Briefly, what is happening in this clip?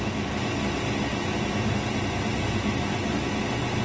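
Daewoo DWD-FT1013 front-loading washing machine on a high spin at about 600 rpm in test mode, with an unbalanced load: a steady, unchanging whir of the spinning drum and motor.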